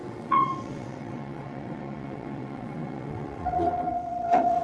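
Elevator car sounds: a short bright ding about half a second in, then a steady humming tone starting about three and a half seconds in, with a sharp knock about a second later.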